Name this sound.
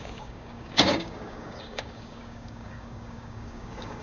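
motorcycle engine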